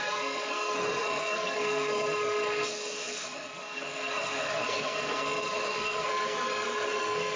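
Electric mixer-grinder motor running steadily with a constant whine, grinding soaked rice and dal into dosa batter. A short hiss breaks in about two and a half seconds in, and the motor stops near the end.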